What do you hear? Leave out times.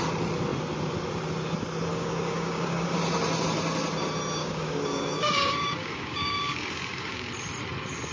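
Daewoo wheeled excavator's diesel engine working under load, its pitch shifting as the hydraulics swing and lift the boom and bucket.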